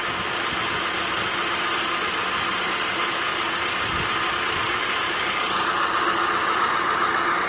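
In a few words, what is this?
lift engine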